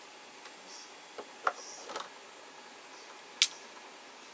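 A few light clicks and taps of hard plastic parts being handled, the sharpest about three and a half seconds in, over faint room noise.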